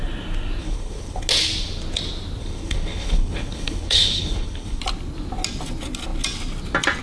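Hand crimping pliers clicking as a connector is crimped onto a cloth-covered wire: about eight sharp, irregular clicks, two of them louder with a short rasp after.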